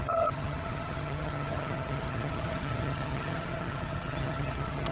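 Steady street noise with the low hum of an idling fire engine's diesel engine. A few short honking tones in the first half-second, and a single sharp click near the end.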